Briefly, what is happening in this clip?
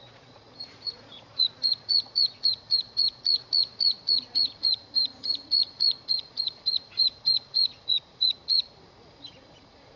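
Mallard ducklings peeping.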